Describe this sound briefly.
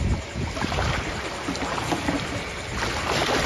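Water sloshing and splashing as dolphins swim and surface at the water's edge, with a low rumble underneath.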